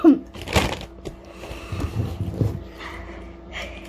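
A child coughing and clearing the throat in short bursts.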